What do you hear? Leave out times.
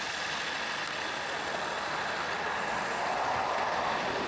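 New Holland T7 tractor and McHale round baler running as they pick up a swath of cut grass, growing louder as they come closer.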